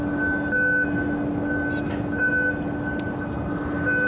Soundscapes > Urban
St Nazaire-Industrial Bulk Port- crane bip ambiance
Unloading dock, hudge unloading crane, bib while moving.